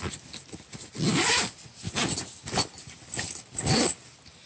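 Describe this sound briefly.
Zipper on a fabric bag pulled open and shut in several short strokes.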